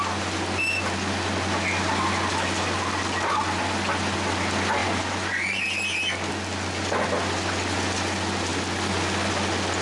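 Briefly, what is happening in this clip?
Ballast regulator working along the track: its diesel engine runs with a steady low hum while its side plough scrapes and shoves the crushed-stone ballast in a continuous gravelly rattle.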